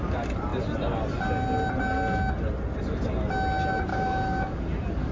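Subway car door chime on a Red Line train standing at a station: two pairs of short, steady beeps about two seconds apart, over the steady rumble of the car and platform.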